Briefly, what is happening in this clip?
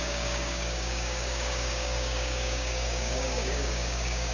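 Giraffe Tools Grandfalls 3300 PSI electric pressure washer running steadily at full pressure, its high-pressure jet hissing on a concrete floor as it strips off oil and dirt.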